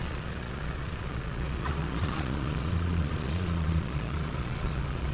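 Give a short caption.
A 4WD's engine running steadily under load as the vehicle pushes through deep, soft sand, driven without low range because low range won't engage.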